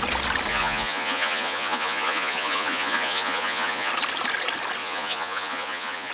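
Shallow rocky creek flowing, a steady rushing trickle of water that fades out near the end.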